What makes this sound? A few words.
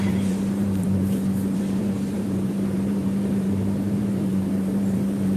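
room hum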